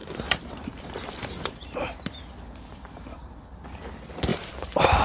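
Footsteps on a steep bank of loose soil and dead twigs, with a few sharp twig cracks, then a louder burst of rustling close to the microphone about four and a half seconds in.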